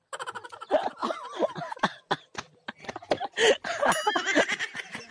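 Lively voices laughing and exclaiming without clear words, in quick short bursts.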